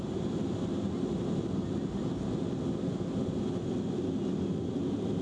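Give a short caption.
Boeing 707-300's four JT3D turbofan engines running at takeoff power, heard inside the rear cabin: a steady, loud roar with a faint high whine over it, and the low rumble of the wheels on the runway during the takeoff roll.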